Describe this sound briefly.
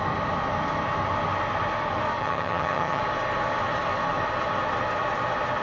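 Little Machine Shop High Torque mini mill, driven by a 900 W brushless servo motor, running steadily at about 500 RPM on the spindle while a twist drill bores into a solid block of 6061 aluminum: an even mechanical hum with a few steady whining tones.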